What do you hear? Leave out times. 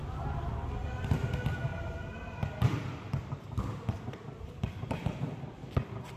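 A volleyball rally on a concrete court: the ball slapping off players' arms and hands as a series of sharp knocks, with players shouting high calls during the play.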